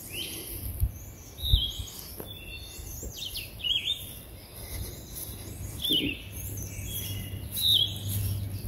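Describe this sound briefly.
Several songbirds chirping and calling in short, repeated notes in a morning chorus.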